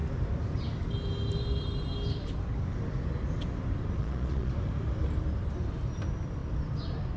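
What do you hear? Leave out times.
Outdoor ambience: a steady low rumble.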